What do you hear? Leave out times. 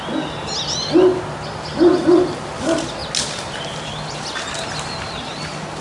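Great Dane barking.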